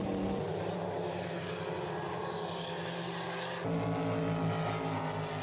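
Performance powerboat engines running at high speed, a loud steady exhaust note over the hiss of spray. The sound changes abruptly twice, about half a second and about four seconds in, the last part a boat running past fast with a regular wavering in its note.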